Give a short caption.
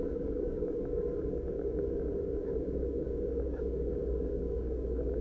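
Suzuki Jimny JB23's 660 cc three-cylinder engine droning steadily with road rumble, heard from inside the cabin while driving.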